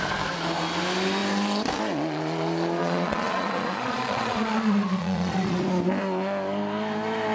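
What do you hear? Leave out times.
Rally car engines revving hard through tight bends, the pitch climbing and dropping again and again with throttle and gear changes, with tyre squeal.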